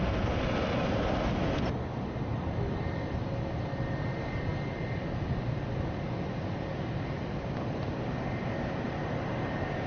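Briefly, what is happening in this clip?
Jet airliner engines running as the aircraft taxi, a steady rumble and whine.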